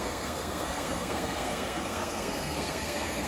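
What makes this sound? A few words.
water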